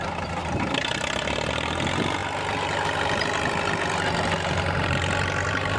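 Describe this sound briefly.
1941 Caterpillar D2 crawler's four-cylinder diesel engine running steadily under load as it pulls a two-bottom moldboard plow.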